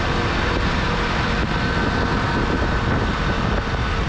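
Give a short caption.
Riding a small commuter motorcycle through city traffic: steady wind rush on the camera microphone over the engine and tyre noise.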